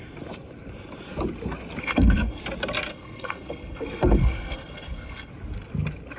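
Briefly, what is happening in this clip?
Choppy water sloshing and slapping against a plastic kayak's hull, with irregular thumps and knocks.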